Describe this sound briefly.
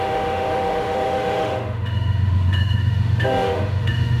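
Air horn of an approaching Canadian Pacific GE ES44AC locomotive sounding a series of long blasts for a road crossing.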